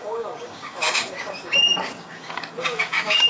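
Rainbow lorikeets screeching: short, harsh calls about half a second in, a louder one about one and a half seconds in, and a cluster near the end, some with a thin high whistle in them.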